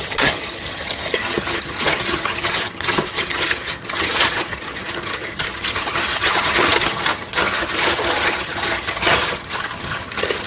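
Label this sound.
plastic bag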